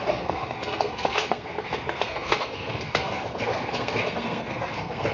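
Floodwater splashing and dripping in a flooded room, a steady wash of water noise with many small irregular splashes.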